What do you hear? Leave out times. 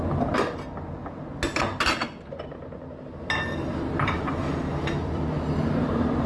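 Kitchen clatter.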